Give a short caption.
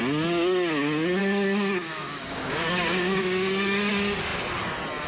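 Yamaha YZ125 single-cylinder two-stroke motocross bike being ridden hard, the engine revving up and falling back again and again as the throttle opens and closes through the gears.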